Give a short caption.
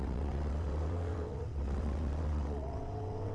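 Royal Enfield Interceptor 650's parallel-twin engine running loudly on the move.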